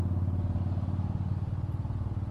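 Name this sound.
car engine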